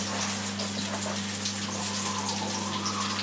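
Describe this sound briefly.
Steady hiss of room noise with a low electrical hum underneath and faint scattered ticks.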